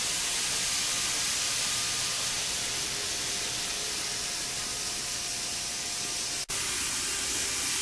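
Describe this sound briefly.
Kato N-scale 500 series Shinkansen model train running around the track.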